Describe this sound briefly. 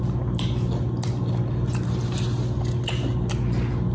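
Close-up crunchy chewing of pickles and jalapeños, with a steady low hum underneath.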